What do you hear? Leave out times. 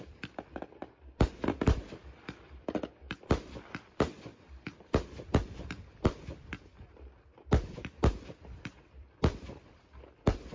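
Aerial fireworks bursting overhead.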